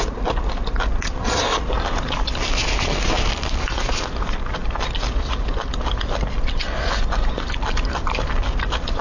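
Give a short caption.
Close-miked eating of saucy rice noodles: wet chewing and smacking clicks, with several louder slurps.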